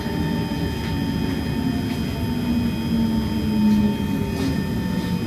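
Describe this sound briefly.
Kawasaki C151 metro train heard from inside the carriage as it slows into a station platform: a steady rumble of wheels on track under a motor whine that falls slowly in pitch as the train brakes.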